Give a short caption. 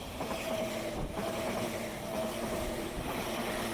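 JR East 485 series electric train passing close by: the rumble and clatter of its wheels on the rails.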